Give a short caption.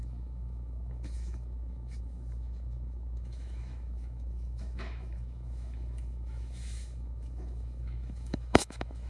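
Classroom room tone.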